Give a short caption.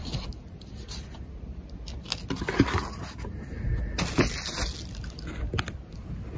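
Packaging being handled: cardboard box taps and scrapes.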